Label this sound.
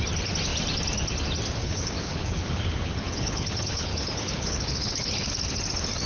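bird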